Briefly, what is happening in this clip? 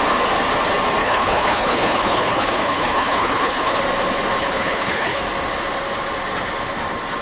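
RENFE series 304 diesel shunting locomotive passing close by.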